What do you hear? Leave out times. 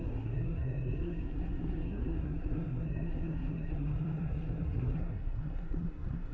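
Bus engine running and road rumble heard from inside the moving bus's cabin, steady throughout.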